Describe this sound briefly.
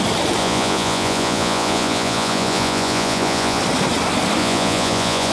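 Muddy floodwater rushing down a wadi channel in spate, a loud steady rush of water.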